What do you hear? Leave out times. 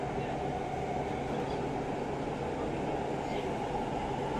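Siemens C651 metro train accelerating away from a station, heard from inside the car.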